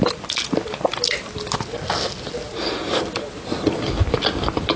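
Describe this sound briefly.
Close-miked eating of a lemon macaron: bites and chewing with soft crunches of the shell and many irregular sharp mouth clicks.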